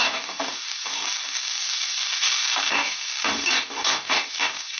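Soya chunks, onion and capsicum sizzling in a nonstick pan while a wooden spatula stirs them. The spatula scrapes across the pan in a series of short strokes, most of them in the second half.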